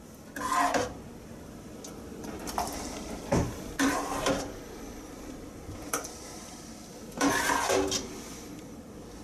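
Metal ladle scraping and clinking against a stainless steel pot while scooping jam, with taps against a plastic canning funnel over a glass jar. Irregular knocks and scrapes come every second or two, the loudest group a little before eight seconds in.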